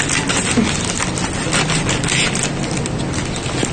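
Plastic courier mailer crinkling and tearing as a paper cutter blade slices it open, a run of short, irregular scratchy crackles.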